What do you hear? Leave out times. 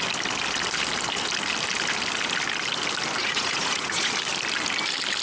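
Beef patties in bell pepper rings sizzling and spitting in hot oil in a frying pan over a wood fire.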